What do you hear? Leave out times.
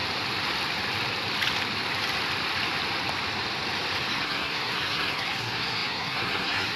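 Steady rush of water pouring over a low concrete weir and churning in the shallow water below.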